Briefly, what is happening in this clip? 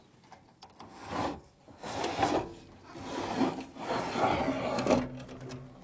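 A rooftop tent being handled: a few sharp clicks.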